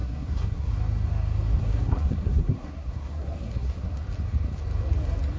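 A steady low rumble with faint, indistinct voices of people nearby talking.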